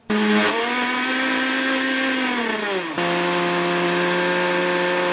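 Countertop blender motor running hard, grinding a thick paste of sesame seeds, ginger and herbs into chutney. Its pitch sags about three seconds in, it stops for an instant and starts again at a steady, lower pitch.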